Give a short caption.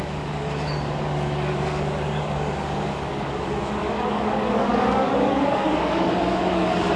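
A pack of four-cylinder mini stock race car engines running, growing steadily louder.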